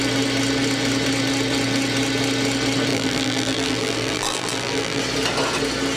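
Commercial stand mixer running at speed, its wire whisk beating eggs, yolks and hot sugar syrup into a sabayon, with a steady motor hum at a constant pitch.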